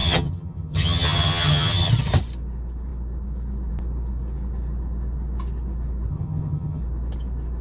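Electric power drill whining in two bursts, its pitch wavering as the speed changes, then stopping. A steady low hum follows.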